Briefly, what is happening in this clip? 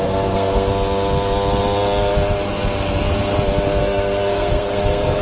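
Several small two-stroke moped engines running together at riding speed, their pitch drifting gently up and down.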